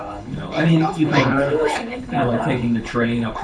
neoscenes: dinner at the cabin